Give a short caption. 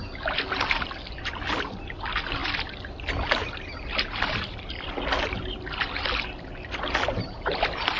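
Kayak paddle strokes.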